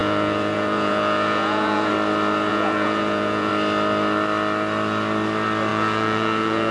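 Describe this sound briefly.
Fire-pump engine running hard.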